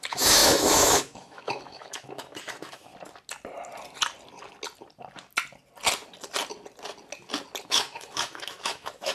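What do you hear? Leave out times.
Loud slurps of curry ramen.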